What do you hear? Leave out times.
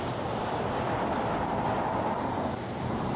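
Heavy trucks and a car driving past on a highway, with engine and tyre noise.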